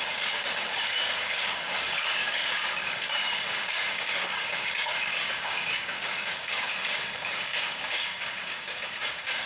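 Jet airliner's engines heard overhead, a continuous crackling rush that slowly fades as the plane flies away.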